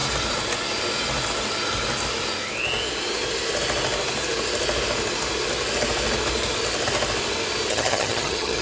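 Cuisinart electric hand mixer running steadily, its wire beaters whisking eggs into butter and sugar in a stainless steel bowl, with a short rising whine about two and a half seconds in.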